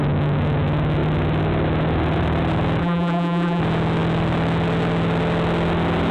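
Motorboat engine running steadily at towing speed, pulling a wakeboarder, over the rushing water of the boat's churning wake.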